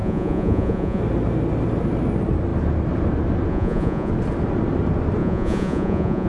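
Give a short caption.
Inside a 2001 Nova Bus RTS transit bus, its Detroit Diesel Series 50 four-cylinder diesel runs with a steady, loud drone and low rumble.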